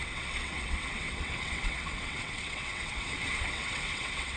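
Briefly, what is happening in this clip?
Water rushing past the hulls of a Hobie 21SE catamaran under sail, a steady hiss, with wind buffeting the microphone in a few low thumps.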